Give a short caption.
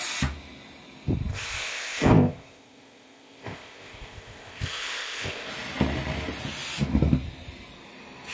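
Canister vacuum cleaner running with its open metal wand, sucking deflated rubber balloons off a carpet. The air rush surges in about ten loud, irregular hissing bursts as the tube meets the carpet and balloons are drawn in, a few with a short whistle.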